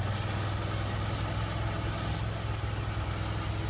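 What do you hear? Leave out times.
A small engine runs at a distance with its pitch wavering.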